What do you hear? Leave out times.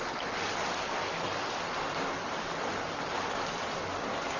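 Steady sizzling hiss of dosa batter cooking on a hot griddle, with a few light taps of a wooden spatula stirring curry in the pan beside it.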